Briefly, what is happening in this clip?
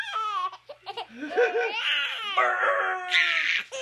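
A baby laughing hard in repeated high-pitched bursts that start after a short pause.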